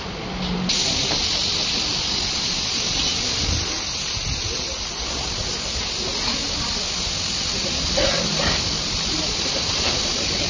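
Steady hiss of compressed air from a pneumatic air line, which starts abruptly about a second in.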